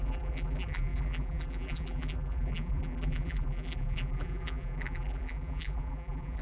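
Shell of a large cooked prawn crackling and clicking as it is peeled apart by hand, many small sharp cracks in quick, irregular succession, over a steady low rumble.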